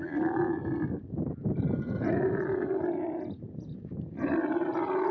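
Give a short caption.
Male camel in rut, frothing at the mouth, calling loudly while mounting a couched female.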